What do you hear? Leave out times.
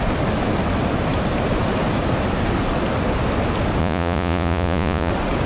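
Fast mountain river fed directly by a waterfall, rushing water making a steady, even roar of noise with no change in level.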